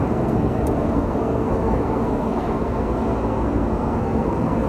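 Steady low rumble of road traffic and idling vehicles.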